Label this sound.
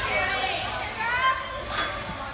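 gymnast impact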